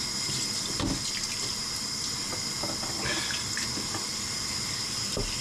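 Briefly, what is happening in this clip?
Water running steadily from a kitchen tap into the sink while something bloody is rinsed. Short knocks and clatters of handling in the sink come now and then, about ten in all.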